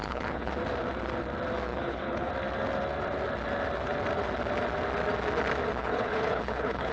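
Bafang BBSHD mid-drive e-bike motor whining under way, its pitch sagging slightly and then climbing again, over a steady rush of wind and road noise.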